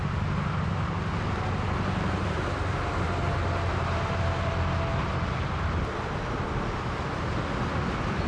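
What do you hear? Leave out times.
Scania V8 diesel truck under way on the road: a steady low engine drone over tyre and road noise, the engine note swelling and easing a little as it drives.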